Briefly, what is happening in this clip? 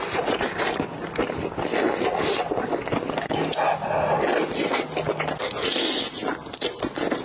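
Close-miked eating: slurping of wide glass noodles from spicy hotpot broth and wet chewing, a dense run of smacks and clicks that swells several times.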